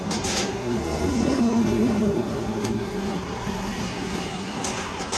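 An engine running steadily, swelling louder about a half to one and a half seconds in, with a few short knocks.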